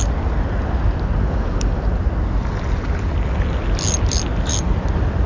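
Wind buffeting the microphone as a steady low rumble, with a few short high-pitched chirps or clicks near the start and three more about four to four and a half seconds in.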